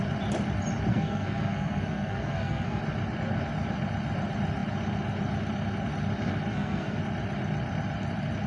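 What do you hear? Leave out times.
A steady, low engine drone from machinery running at idle, unchanging throughout, with a few faint ticks here and there.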